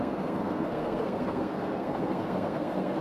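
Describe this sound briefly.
Replica B6-type miniature locomotive running slowly along the rails, a steady rolling noise of wheels on track.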